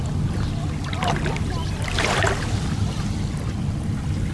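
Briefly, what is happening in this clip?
Small waves on Lake Michigan lapping at a pebbly shore.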